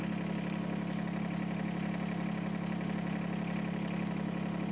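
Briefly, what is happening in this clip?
John Deere 2210 compact tractor's three-cylinder diesel engine running steadily.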